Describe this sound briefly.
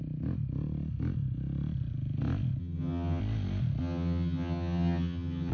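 Trail motorcycle engine running as it is ridden off-road.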